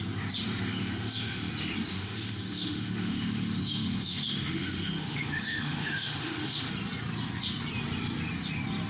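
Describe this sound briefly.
Small birds chirping, with short high chirps coming again and again.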